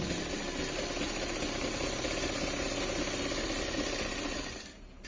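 Straight-stitch sewing machine running at a steady speed, stitching a folded hem, then stopping about five seconds in.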